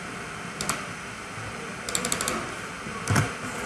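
Computer keyboard and mouse clicks. There is a single click about a second in, then a quick run of about five key taps just after two seconds, and a duller knock near the end.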